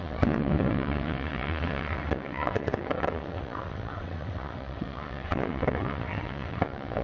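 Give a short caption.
Fireworks going off without pause: many sharp cracks and pops over a continuous crackle of bursts.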